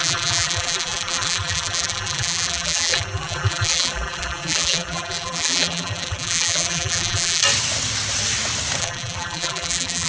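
Beef and carrot slices sizzling in a steel wok with a little water just poured in, then a metal spatula stirring and knocking against the wok six times, about once a second, in the middle.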